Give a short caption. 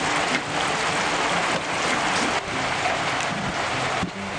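Knife chopping cabbage on a wooden cutting board.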